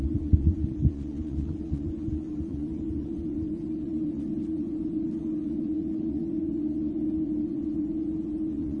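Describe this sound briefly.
Steady hum of a Case IH 2388 combine harvester working in the field, heard from a distance.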